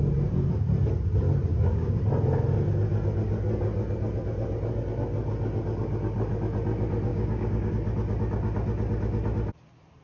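Mitsubishi Lancer Evolution X's turbocharged four-cylinder engine running loud and steady just after start-up, cutting off suddenly about nine seconds in.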